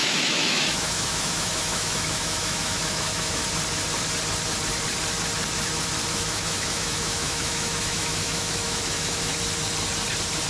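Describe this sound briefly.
Shelled corn pouring from a grain auger into a semi grain trailer over the steady running of the machine's engine, a loud rushing hiss.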